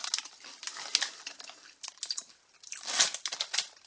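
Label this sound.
chip bag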